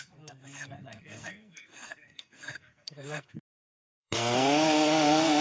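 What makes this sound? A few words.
chainsaw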